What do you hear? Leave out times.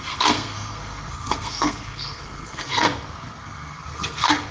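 Kitchen knife chopping through minced meat onto a plastic cutting board.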